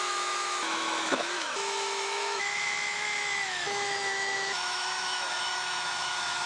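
Chainsaw cutting into a block of ice, running steadily. Its pitch jumps up or down several times as the load changes, and it stops abruptly near the end.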